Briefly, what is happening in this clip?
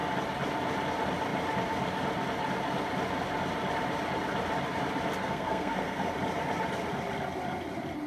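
Fellows Model 4-60 rack gear shaper running, its cutter head stroking up and down, a steady mechanical sound with a constant hum of several tones.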